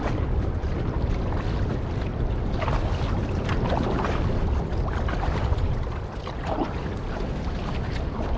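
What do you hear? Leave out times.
Outrigger canoe (va'a) being paddled: water splashing and rushing along the hull, with heavy wind rumble on the microphone.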